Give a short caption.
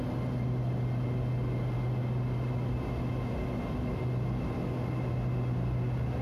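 Steady low hum of an SRT Red Line electric commuter train standing at the platform, its onboard equipment running and dropping out briefly now and then.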